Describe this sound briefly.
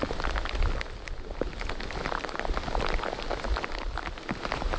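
Rain pattering on a kayak and the angler's rain gear: a dense, steady clatter of raindrop hits.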